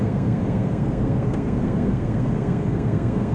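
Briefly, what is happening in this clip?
Steady cabin roar of an airliner in flight: engine and airflow noise heavy in the low range, unchanging throughout.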